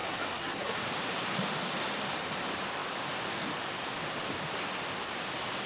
Cape Tribulation, QLD, Australia - myall beach in the morning
by the edge of the thick, spindly coastal vegetation.
recorded with an AT BP4025 into an Olympus LS-100.
Cape Tribulation QLD, Australia